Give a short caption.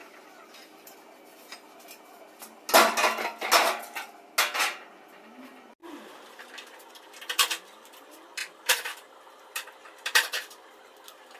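Irregular metallic clanks, knocks and rattles from the sheet-metal casing and parts of a Trane VRV air-conditioner outdoor unit being dismantled with hand tools.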